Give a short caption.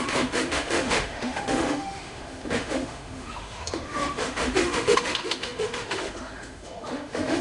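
A small glue brush rubbing glue into a crack in the wooden top of an old violin.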